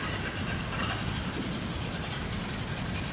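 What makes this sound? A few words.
pencil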